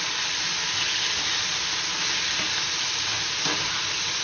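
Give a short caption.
Eggplant frying in hot oil in a skillet, sizzling steadily, with scattered clinks of a utensil stirring against the pan.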